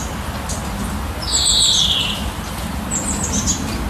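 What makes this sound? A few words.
rain and birds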